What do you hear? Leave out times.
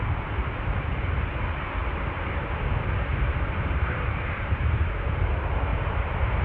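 Airbus A380's four jet engines at high thrust, a steady loud roar heard from behind as the airliner rolls away down the runway.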